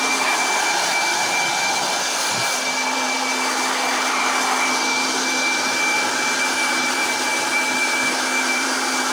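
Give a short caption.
Handheld air blower running steadily with a high whine, blowing cobwebs and dust out of the wire mesh of a poultry shed.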